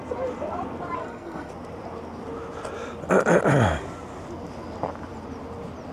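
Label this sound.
dog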